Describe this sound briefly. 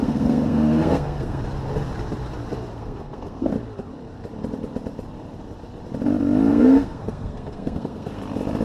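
Off-road enduro motorcycle engine revving in repeated bursts of throttle, its pitch rising and falling with each burst. There are quieter off-throttle stretches in between.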